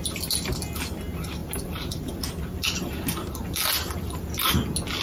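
Close-up crunching and chewing of a raw sweet mini pepper being bitten into: a run of crisp crunches, loudest about three and a half and four and a half seconds in.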